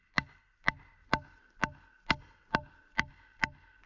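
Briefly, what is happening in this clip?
Batoning.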